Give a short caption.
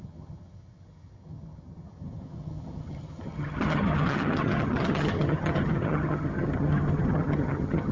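A thunderclap. A low rumble builds.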